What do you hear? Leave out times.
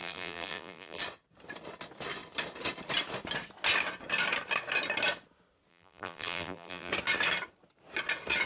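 Someone rummaging through a croquet bag, the gear inside knocking, clattering and clinking in irregular bursts with short pauses between.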